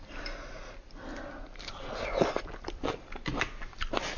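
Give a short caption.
A woman chewing spicy beef bone marrow, close-miked, with a continuous run of wet mouth smacks and sharp clicks.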